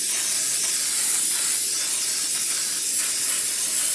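Aerosol can of Baker's Joy baking spray hissing in one long, steady spray into a Bundt cake pan, coating it so the cake won't stick.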